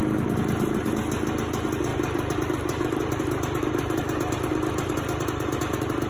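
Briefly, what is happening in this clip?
Vespa 50 Special's two-stroke single-cylinder engine idling through a performance exhaust pipe, giving a sporty sound.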